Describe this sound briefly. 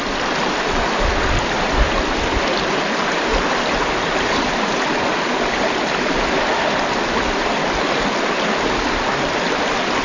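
Small brook running steadily over stones below a culvert: an even, constant rush of flowing water.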